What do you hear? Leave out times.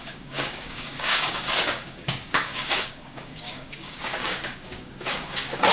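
Irregular rustling, crinkling and tapping of packaging as a box of Upper Deck SP Authentic hockey cards is opened by hand. A paper sheet is pulled out and foil-wrapped card packs are handled.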